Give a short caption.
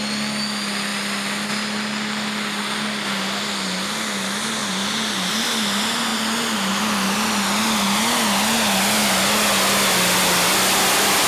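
Limited pro stock pulling tractor's turbocharged diesel engine at full throttle under load as it pulls the sled, with a rising turbocharger whine.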